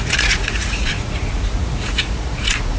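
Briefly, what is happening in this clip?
Hard plastic toy food pieces clicking and tapping as they are handled and set down.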